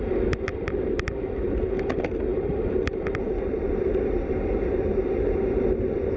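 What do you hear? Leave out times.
Wind and road noise of a bicycle moving at race speed, picked up by a GoPro Hero 3+.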